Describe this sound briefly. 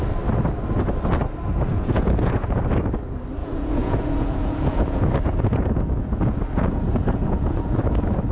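Wind buffeting the microphone of a Super73 electric bike riding along at speed, with tyre and road noise.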